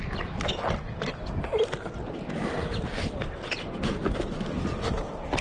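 Irregular footsteps and knocks on stone paving, heard over a steady low rumble from a moving handheld action camera.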